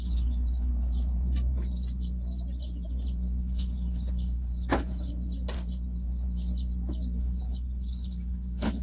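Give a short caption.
Small birds chirping on and off over a steady low hum, with a few sharp clicks and knocks from handling the tire-sealant bottle and its hose at the bike's valve.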